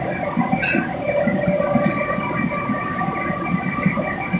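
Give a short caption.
Steady forging-shop machinery noise: a hum with several held whining tones over a low, uneven rumble, with a few faint metallic clinks.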